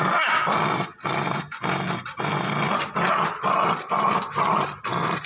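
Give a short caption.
Young American Pit Bull Terrier growling steadily while tugging on a rubber ring toy: play growling during a game of tug.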